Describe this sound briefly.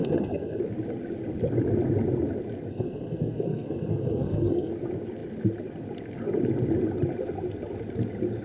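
Muffled underwater rumbling and gurgling picked up by a submerged camera.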